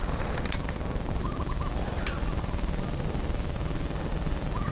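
Baitcasting reel giving a sharp click about half a second in and a fainter click a little over one and a half seconds in, over a steady low rumble of handling noise. Faint bird chirps come twice.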